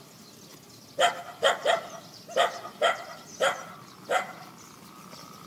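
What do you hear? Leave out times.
A dog barking over and over, in quick runs of barks with short breaks between them.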